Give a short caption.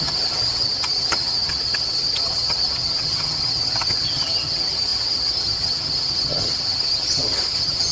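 Steady high-pitched drone of insects in forest, one unbroken tone.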